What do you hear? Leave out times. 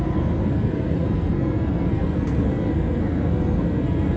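Steady cabin noise inside an Airbus A320 in flight: a constant rush of engine and airflow noise, heaviest in the low range, with a faint steady hum running through it.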